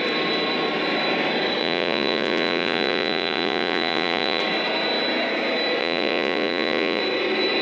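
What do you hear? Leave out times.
O scale model passenger train running along the track: a steady rolling rumble of wheels on rails with a thin, constant high whine.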